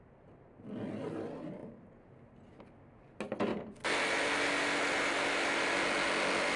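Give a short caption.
A few clicks.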